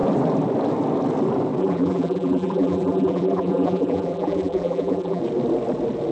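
Steady heavy rain, a dense even hiss of downpour, easing slightly near the end.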